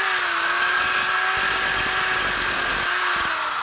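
Handheld electric power tool running steadily as it rounds off the edges of a wooden birdhouse board, a steady motor hum whose pitch dips slightly near the end.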